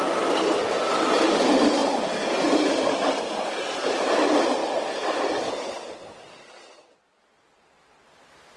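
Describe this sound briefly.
Narrow-gauge electric train passing close by, its wheels clattering over the rail joints in a regular beat.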